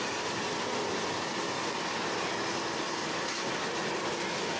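A steady rushing hum of outdoor background noise, with one short sharp tap about three and a half seconds in as a cardboard pizza box lid is shut.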